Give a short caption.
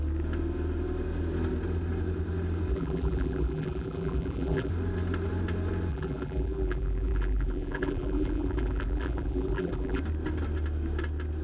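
Arctic Cat side-by-side UTV engine running steadily as the vehicle drives along a dirt trail, its speed shifting a few times. Frequent short knocks and rattles come from the vehicle bouncing over the rough ground.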